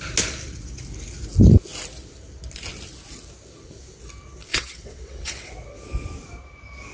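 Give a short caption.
Hand pruning shears snipping twigs and leaves off a small tree.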